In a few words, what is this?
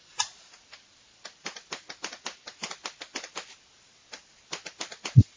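clicking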